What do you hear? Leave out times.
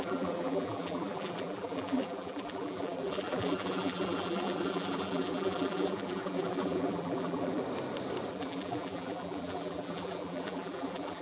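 City bus driving along the road, heard from inside the cabin.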